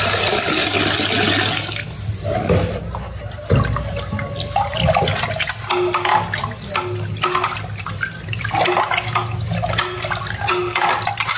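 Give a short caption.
Water running from a kitchen tap and splashing into a sink or vessel.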